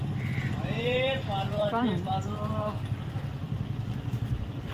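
A small auto-rickshaw engine running steadily. A person's voice calls out briefly over it, about half a second in.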